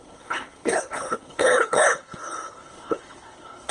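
A young man coughing several times in a short fit, the coughs bunched in the first half, with one small cough near the end.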